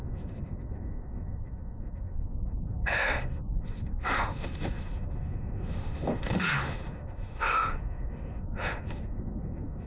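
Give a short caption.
Strong desert wind rumbling steadily.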